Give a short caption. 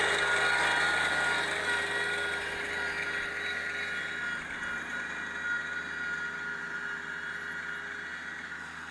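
A Rural King RK24 compact tractor's diesel engine runs steadily as it drives past dragging a pine straw rake through leaves and brush.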